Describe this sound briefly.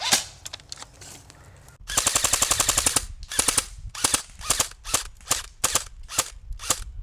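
Airsoft electric rifles firing: two quick shots.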